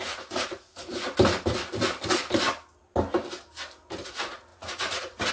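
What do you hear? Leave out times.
Plastic slotted litter scoop scraping and sifting through granular cat litter in a plastic litter box, in repeated runs of gritty scraping and rattling strokes.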